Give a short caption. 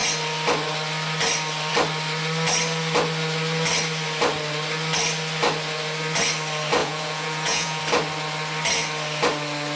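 Roullet & Decamps bear drummer automaton running.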